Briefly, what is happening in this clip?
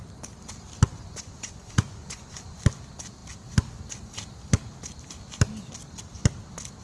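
A football juggled with the outside of the left foot.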